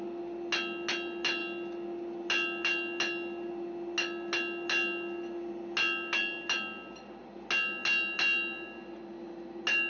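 Hand hammer forging a red-hot iron bar on an anvil: short runs of three or four ringing blows, with a pause between each run. A steady hum sits beneath the strikes.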